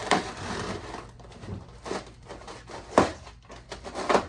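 Styrofoam packing in a cardboard box being handled and pulled apart: continuous crunching and rustling with several sharp cracks, the loudest a little past the middle.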